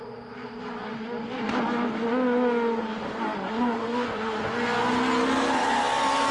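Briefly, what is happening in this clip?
Renault Clio R3 rally car's engine revving hard under acceleration, its pitch repeatedly climbing and dropping with the gear changes.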